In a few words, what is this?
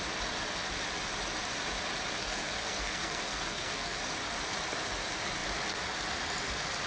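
frying food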